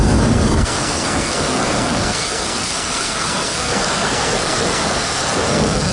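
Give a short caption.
F-35B's F135 jet engine heard as a steady, hiss-like roar that changes abruptly at several cuts.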